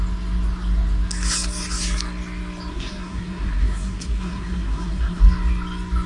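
Steady electrical hum of aquarium equipment (sump pump, canister filter and air pump) under a low rumble, with a brief hiss about a second in.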